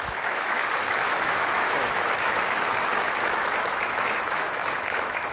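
Audience applauding: a dense patter of many hands clapping that starts at once and dies away near the end.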